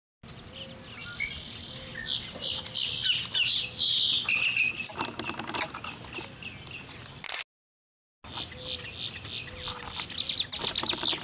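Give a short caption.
Wild birds calling.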